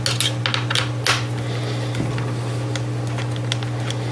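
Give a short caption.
Light clicks and taps of metal hex keys being handled at a plastic key holder.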